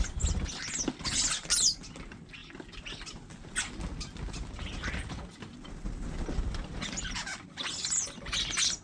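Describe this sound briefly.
European starlings squabbling at hanging feeders: wing flutters and sharp clicks of feet and beaks on the feeders.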